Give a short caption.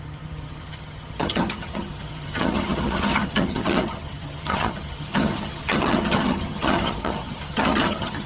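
Heavy machinery at work: two long spells of rapid, irregular knocking and clattering, with a steady low engine tone showing through in the quieter stretch between them.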